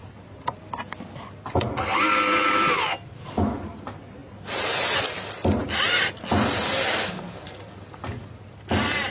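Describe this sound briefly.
A scale RC dump truck tipping gravel: its hydraulic tipper pump whirs in short stop-start bursts while gravel slides off the raised bed.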